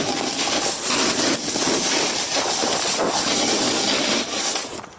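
Continuous scraping hiss of a downhill run over packed snow, with wind rushing on the microphone and frequent short crackling scrapes. The sound drops away suddenly near the end.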